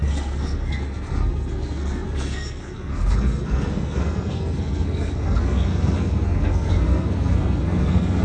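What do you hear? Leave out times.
Bulldozer's diesel engine working under load, its rumble rising and falling, with a few brief sharp noises now and then.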